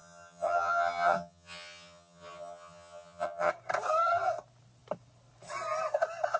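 Wordless hollering and cries from a comedy prank call on the car's satellite radio, heard through the car speakers in three loud bursts with short pauses between.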